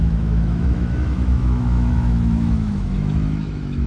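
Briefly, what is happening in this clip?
Kawasaki KRX 1000 side-by-side's parallel-twin engine held at high revs as it plows through deep mud and water.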